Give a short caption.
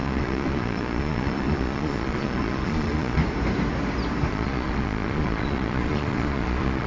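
An R62A subway train on the 1 line approaches the station along the tracks with a steady rumble of wheels on rail.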